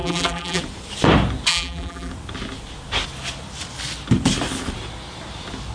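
Several knocks of objects being set down on a wooden desk: two sharp ones about a second in, a light one around three seconds, and another pair just past four seconds.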